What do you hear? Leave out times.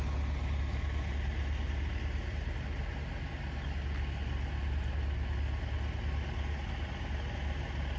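Steady low rumble of idling trucks and traffic.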